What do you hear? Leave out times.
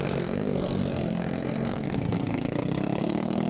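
Small 13-horsepower long-tail boat engines running on the water, their pitch wavering up and down as the throttle changes.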